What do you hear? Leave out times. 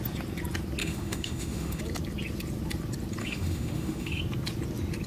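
Snail shells clicking and tapping as they are handled and the meat is picked out with thin sticks, scattered small clicks over a steady low hum, with a few faint short chirps.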